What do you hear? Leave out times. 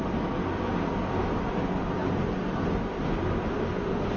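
Gornergrat Railway electric cogwheel train running steadily.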